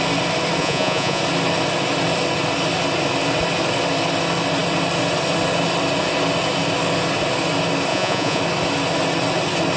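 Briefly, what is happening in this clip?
CNC milling machine spindle running steadily while a small cutter mills a thin aluminium plate: a continuous machine whine made of several steady tones.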